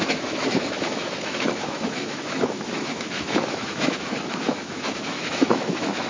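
Irregular rustling and light knocks of fishing gear being handled and set down, with footsteps on a wooden jetty.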